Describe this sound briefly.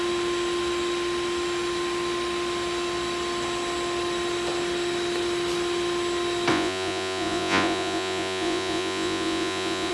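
Steady electrical hum at one pitch with a few fainter overtones.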